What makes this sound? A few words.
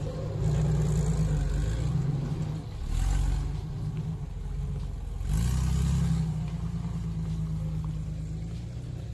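car engine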